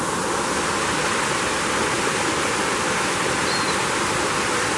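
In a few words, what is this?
rushing noise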